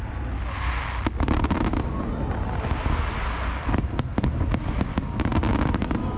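Aerial fireworks display: shells bursting over a constant deep rumble, with one sharp bang just over a second in and a dense run of rapid crackling bangs from about four seconds in.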